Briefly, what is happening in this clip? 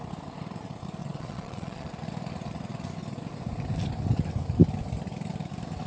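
A small engine running steadily at low revs.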